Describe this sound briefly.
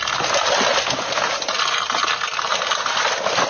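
Loud rustling and crackling close to a dashcam's microphone, with scattered clinks, as people move about and brush against it inside a crashed car.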